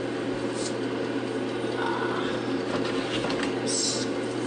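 Steady hum of a running air fryer's fan and heater, with a short hiss about four seconds in.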